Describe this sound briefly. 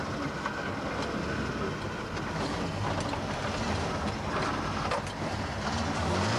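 Mk1 Ford Escort RS2000's four-cylinder engine heard from inside its stripped cabin, revving up and dropping back several times as the car is driven and shifted through the gears.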